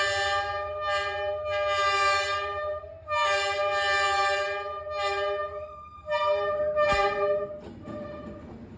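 Diesel locomotive horn sounding in long, loud blasts as the train approaches, stopping about seven and a half seconds in. After that comes the steady rumble of the locomotive and carriages passing.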